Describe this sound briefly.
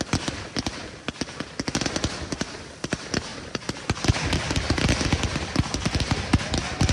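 Fireworks display.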